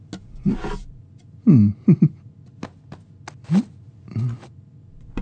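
A man's short grunts and strained murmurs of effort, five or so, each sliding down in pitch, the loudest about half a second and one and a half seconds in. Small sharp clicks and taps of handling fall in between.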